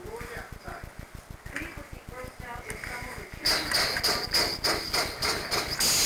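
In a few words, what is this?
toy train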